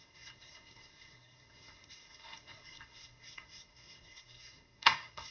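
Plastic palette knife stirring and scraping chalk paste in a plastic paint palette: soft, scattered scraping strokes, with one sharp tap a little after four and a half seconds in.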